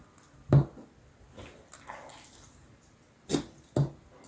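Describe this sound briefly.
Whole strawberries in their juice being poured from a bowl into a large glass jar: a run of irregular wet plops and slides.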